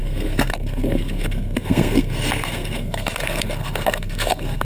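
Scattered knocks, clicks and rustles of a camera being handled and repositioned, over a steady low hum from a Suzuki DF300 V6 four-stroke outboard idling.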